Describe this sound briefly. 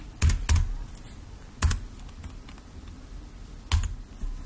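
Computer keyboard keystrokes, four separate clicks.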